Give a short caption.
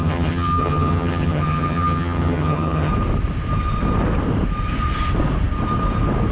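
Continuous road and traffic noise heard from a bicycle on a city street.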